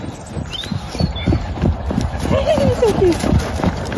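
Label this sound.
horse hooves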